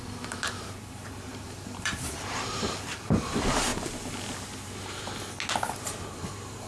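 English bulldog puppy playing tug of war with a rope toy: scattered short clicks and scuffs from the pulling and shaking. The loudest is a low thump about three seconds in.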